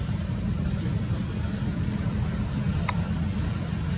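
Steady low rumble with even loudness, with a single sharp click about three seconds in.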